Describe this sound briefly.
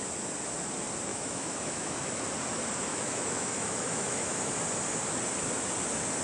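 Steady rushing outdoor noise, with no single sound standing out.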